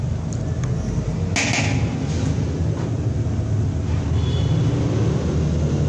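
Spices being tipped into an empty wok from small plastic bowls: a loud double knock against the wok about a second in and a few light clicks, over a steady low hum.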